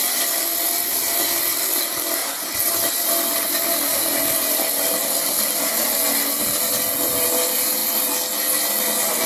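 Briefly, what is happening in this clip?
Power saw running steadily as it rips lengthwise through a long PVC cladding board, a continuous rasping cut with a steady motor tone.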